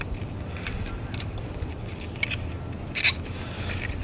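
Handling noises as a plastic third brake light and its adhesive foam waterproof seal are fitted and pressed into place by hand: scattered small clicks and rustles, with one louder brief rustle about three seconds in.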